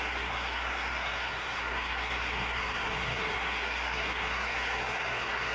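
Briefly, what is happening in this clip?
Steady low engine hum of a bucket truck running to power its hydraulic boom as the bucket is lowered, under a constant hiss.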